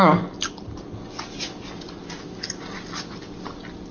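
Close-miked chewing of crawfish boil food: faint wet mouth clicks and smacks, after a short voiced sound from the eater just after the start.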